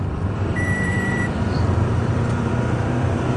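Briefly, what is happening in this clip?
Toyota Innova Crysta running on the road, its steady engine and road noise heard from inside the cabin.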